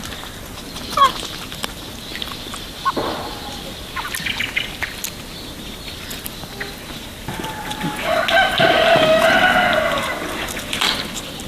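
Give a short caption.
Chickens clucking.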